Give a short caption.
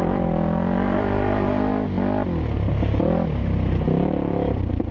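Dirt bike engine heard from the rider's helmet-mounted camera, revving up and down as the rider climbs over rough ground.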